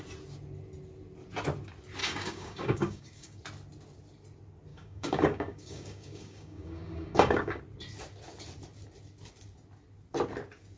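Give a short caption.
Chopped vegetables being packed by hand from metal bowls into a large plastic jug for pickling.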